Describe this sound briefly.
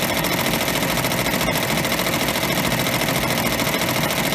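Multi-needle embroidery machine stitching at speed, a steady, continuous machine clatter.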